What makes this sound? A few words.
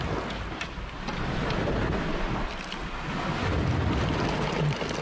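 surf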